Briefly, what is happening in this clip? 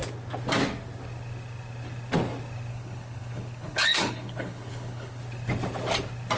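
Carpet power stretcher being worked to stretch carpet: a series of sharp clacks from the stretcher.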